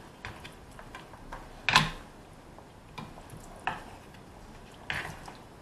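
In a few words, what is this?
spatula stirring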